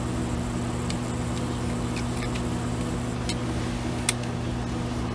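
A few light, scattered clicks as a metal yarn needle is worked through stitches hanging on the knitting machine's metal needles, with the sharpest click a little after four seconds, over a steady low hum.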